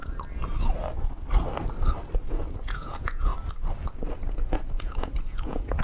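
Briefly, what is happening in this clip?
Biting and chewing hard-frozen passion-fruit ice pieces: a dense, irregular run of crunches as the ice breaks between the teeth.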